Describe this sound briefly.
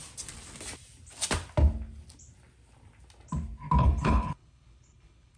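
Car wheel and tyre being refitted to the hub.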